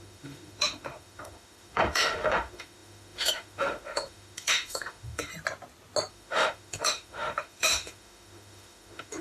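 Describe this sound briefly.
Metal forks and spoons clinking and scraping against ceramic plates as noodles and food are served, in irregular taps and clinks.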